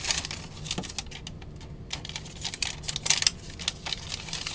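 Rustling and light irregular clicks and taps of craft supplies being handled and rummaged through.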